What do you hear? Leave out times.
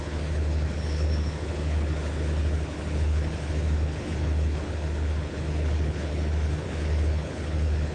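Diesel engine of a standing passenger train idling.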